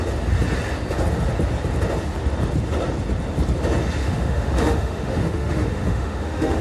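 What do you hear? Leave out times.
Electric train running at speed, heard from inside the carriage: a steady low rumble with scattered clacks of the wheels on the track.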